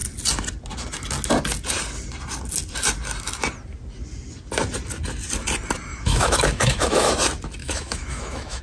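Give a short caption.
Packaging being torn and handled open by hand: irregular tearing, scraping and rustling with scattered sharp knocks, and a few longer tearing stretches.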